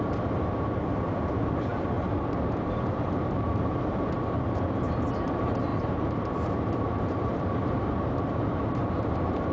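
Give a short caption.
Maglev train cabin noise at a cruising speed of about 431 km/h: a loud, steady rushing sound with a faint steady whine running through it.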